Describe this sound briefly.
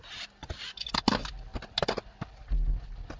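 Cordless drill/driver and hands working screws out of a plastic shower-control panel: a run of irregular clicks, knocks and scrapes.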